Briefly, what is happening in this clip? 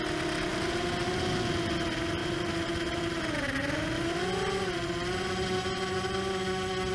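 ImmersionRC Vortex 250 Pro racing quadcopter's brushless motors and propellers whining, heard from the onboard camera with air rush.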